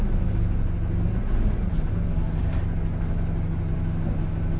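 A single-deck bus's engine running, heard from inside the passenger saloon as a steady low drone. A few light clicks or rattles come around the middle.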